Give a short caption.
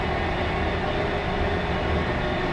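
Metal lathe running under power feed, the tool taking a light finishing cut along a hydraulic cylinder piston rod: a steady mechanical whir.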